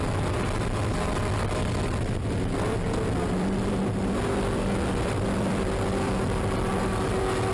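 Mazda Miata race car's four-cylinder engine heard from inside the cabin, running hard near 6,000 rpm under loud wind and road noise. About two seconds in, the engine note breaks briefly while braking and shifting down from fourth to third gear. It then holds a steady high-revving note.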